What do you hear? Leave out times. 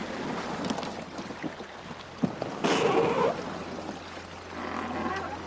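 Water sloshing and splashing around a canoe as it is pushed with a paddle through a shallow, weedy channel.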